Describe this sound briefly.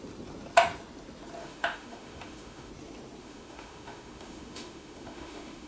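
Irregular light clicks and clinks of a screwdriver working a screw out of the clear plastic collar of a B9 robot, metal tapping on plastic.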